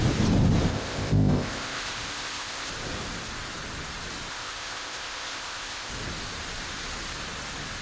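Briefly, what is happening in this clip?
Thunder over steady rain.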